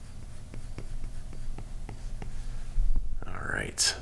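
Apple Pencil tip tapping and sliding on the iPad's glass screen, a series of light ticks over a faint steady hum. Near the end a louder breath at the microphone.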